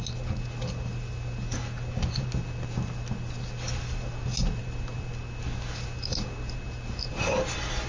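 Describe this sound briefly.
Small plastic and metal parts of a Traxxas TRX-4M's front axle handled by gloved hands.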